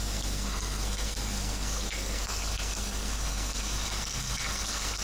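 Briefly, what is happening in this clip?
Onions frying in hot oil in a nonstick pan, a steady sizzle with a few clicks of the spatula against the pan.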